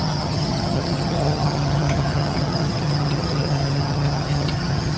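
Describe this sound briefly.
Steady high-pitched insect drone over a low rumble, with no distinct mechanical clicks.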